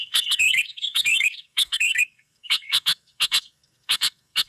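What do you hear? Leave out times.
Sooty-headed bulbuls giving bouts of fast, agitated chattering calls, the noisy challenge call used to lure in rival bulbuls.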